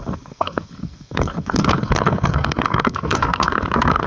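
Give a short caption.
Rustling and crackling of someone pushing through low brush close to the microphone, with many sharp snaps.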